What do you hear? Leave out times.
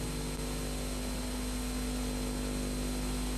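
Steady electrical hum with an even hiss beneath it, and no other sound: the background noise of an old video recording's soundtrack.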